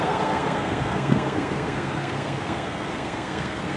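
Steady hum inside a stopped car's cabin: the air-conditioning fan and the idling engine.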